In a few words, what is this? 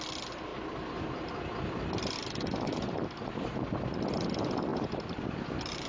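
fishing reel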